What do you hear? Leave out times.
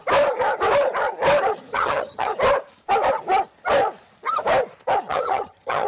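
Several Catahoula leopard dogs baying at a cow: rapid, overlapping barks with hardly a pause, holding the cow at bay.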